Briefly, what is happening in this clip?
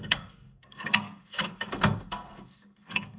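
Hand ratchet wrench clicking in short strokes as the hitch's bolts are snugged up.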